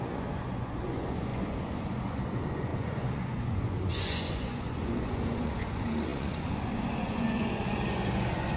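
CNG city bus running with a steady low engine rumble, and one short hiss of air from its air brakes about four seconds in.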